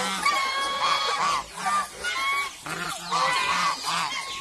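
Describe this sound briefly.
A flock of domestic geese honking, many short calls overlapping almost without a break, as they crowd round to be fed.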